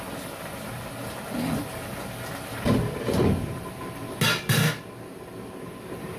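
A pan of fish simmering in vinegar broth, with knocks from a ladle, then two sharp clanks about four and four and a half seconds in as a glass pan lid is set down on the pan's rim.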